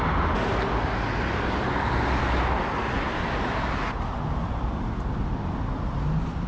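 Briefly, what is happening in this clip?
Heavy road traffic on a busy roundabout: cars and larger vehicles passing continuously close by, a steady loud rumble of engines and tyres that swells as each vehicle goes past.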